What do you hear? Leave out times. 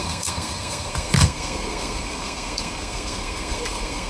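Hands reassembling a metal spinning fishing reel: faint rubbing and handling of its parts.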